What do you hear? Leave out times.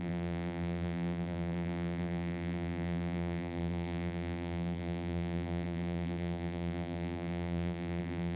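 Model airplane's motor and propeller droning steadily, heard from the airplane itself, under a heavy rush of wind on the onboard microphone.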